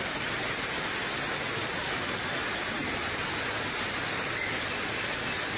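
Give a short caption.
Heavy downpour: a steady loud hiss of rain with floodwater rushing over a road.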